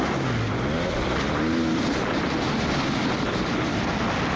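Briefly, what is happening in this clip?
Husqvarna FC 250's single-cylinder four-stroke engine revving hard under way, its pitch climbing and dropping again and again as the bike accelerates and slows through the track, with brief dips in the engine sound a few times.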